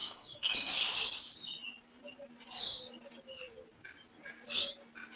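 Short, high bird chirps at irregular intervals, over a faint steady hum.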